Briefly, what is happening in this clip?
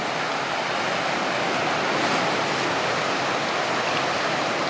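Sea surf washing on a rocky shore.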